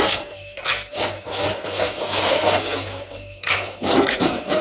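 Popped popcorn rustling and scraping against a plastic bowl as a hand stirs it and it is tipped out into another plastic bowl, in a run of short scratchy rasps.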